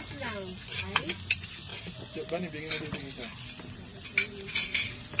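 Sisig sizzling on a hot sizzling plate while a metal spoon stirs it: a steady sizzle with scattered clinks and scrapes of the spoon against the plate.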